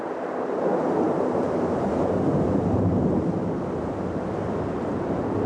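Airbus A330 twin jet engines at takeoff climb thrust, passing close overhead: a loud, steady rushing noise with a deep rumble underneath, which swells about half a second in.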